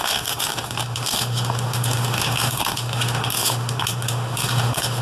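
Clear plastic packaging bag crinkling and rustling in irregular crackles as hands open it and pull the keychain out, over a faint steady electrical hum.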